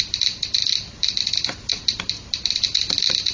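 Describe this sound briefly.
GK-mini++ DIY Geiger counter with an SBT-10 tube clicking rapidly and irregularly through its buzzer, sharp high-pitched ticks. The count rate is high, around a thousand counts a minute, enough to set off its alarm.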